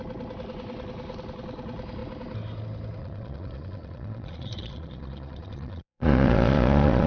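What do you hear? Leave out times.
Small outboard motor on a skiff running steadily at trolling speed.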